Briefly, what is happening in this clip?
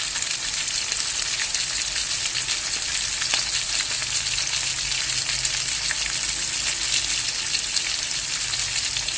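Oil sizzling steadily in a frying pan as a thick piece of fish pan-fries with garlic and shallots: a steady high hiss with fine crackling.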